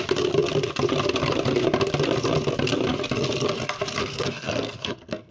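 Small portable clothes spin dryer spinning, its motor running with a steady hum and a rattly whir; the sound dies down near the end.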